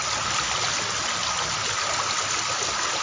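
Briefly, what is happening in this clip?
Water flowing and trickling along a concrete farm irrigation channel: a steady, even rush that holds at the same level throughout.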